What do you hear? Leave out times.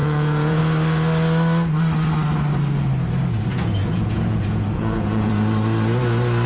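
Race car engine heard from inside its stripped-out cabin while lapping a circuit.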